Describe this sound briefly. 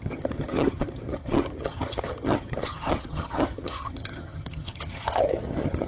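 Shaved ice being bitten and chewed by mouthfuls: a dense, irregular run of sharp, crisp crunches with short pauses between bites.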